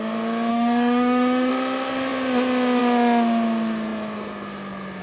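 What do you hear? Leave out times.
Yamaha FZ6 Fazer S2's inline-four engine running under way up a mountain road, its note rising and falling as the throttle is rolled on and off through the bends.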